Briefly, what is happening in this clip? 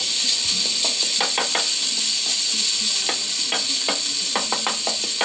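Minced pork dropped into hot sesame oil in a nonstick frying pan, sizzling from the moment it lands, while a wooden spatula stirs it with many short knocks and scrapes against the pan.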